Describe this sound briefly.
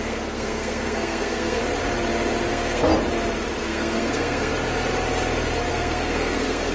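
Caterpillar bulldozer's diesel engine running steadily under load, heard from inside the cab as the machine tracks up onto a trailer.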